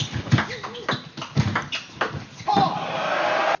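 Table tennis ball clicking off bats and table in a quick doubles rally, the hits coming at irregular short intervals. Near the end a crowd cheers and shouts, then cuts off suddenly.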